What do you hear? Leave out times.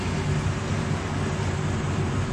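Petrol dispenser running as fuel streams from the nozzle into a motorcycle's fuel tank, a steady low hum with a rushing hiss over it.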